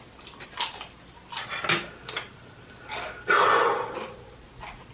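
Small eating and table noises with a few sharp clicks, then a loud heavy breath out about three and a half seconds in.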